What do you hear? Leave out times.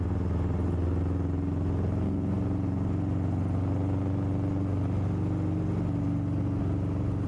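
Motorcycle engine running while riding, heard from on the bike.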